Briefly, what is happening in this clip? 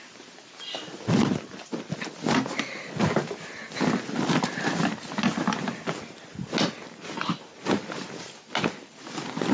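Plush toys being bashed together in a mock fight.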